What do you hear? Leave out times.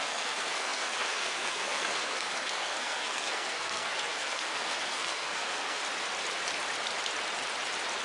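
Steady rain falling.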